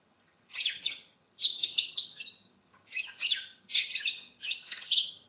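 Budgerigar warbling in short bursts of quick, high chirps with brief gaps between them: the murmuring chatter of a budgie that is content with its surroundings.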